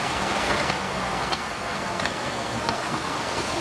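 Water from hand-pumped children's fire hoses spraying and splashing against a mock building, a steady hiss of water over background chatter.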